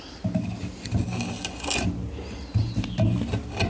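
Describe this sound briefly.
A knife blade knocking and scraping at a wooden block, digging out an embedded .50 calibre airgun slug.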